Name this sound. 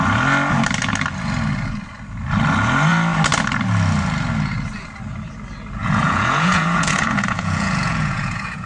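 car engine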